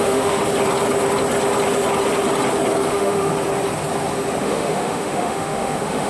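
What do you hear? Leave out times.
XY-OQ-7000C high-speed dental bib making machine running.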